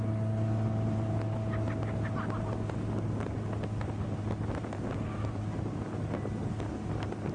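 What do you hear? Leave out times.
Motorboat engine running steadily at speed while towing a tube, a constant low drone, with the wake rushing and wind buffeting the microphone.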